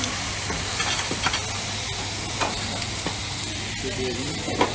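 Slices of meat sizzling on a hot flat-top griddle, with a utensil clicking against the metal plate a few times, loudest near the end.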